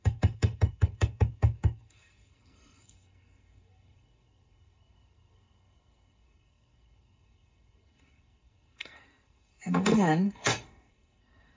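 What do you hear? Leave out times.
Clear acrylic stamp block tapped on a Tuxedo Black Memento ink pad to ink a sentiment stamp: two louder knocks.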